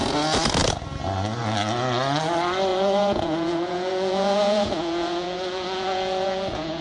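Mini John Cooper Works S2000 rally car's engine revving hard as the car pulls out of a chicane and accelerates away. The pitch rises through the gears, with upshifts about three, four and a half and six and a half seconds in.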